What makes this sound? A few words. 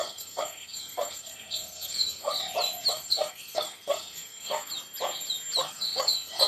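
duckling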